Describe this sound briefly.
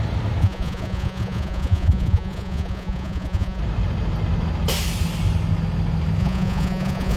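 Tow trucks' engines running steadily as the trucks drive past in procession.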